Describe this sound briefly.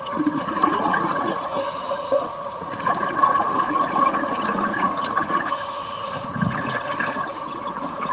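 Scuba breathing heard underwater.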